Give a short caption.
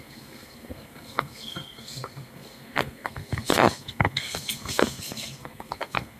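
Scattered light taps, clicks and brief rustles of a hand-held sketchbook being handled.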